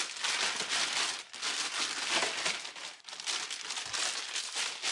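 Packaging crinkling and rustling as a battery is unpacked, in a near-continuous rustle with a few brief breaks.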